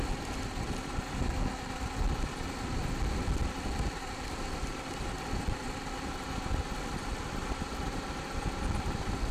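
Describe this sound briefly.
Onboard sound of a Traxxas X-Maxx RC monster truck driving: the whine of its electric motor and drivetrain over the rumble and rattle of the chassis on rough ground.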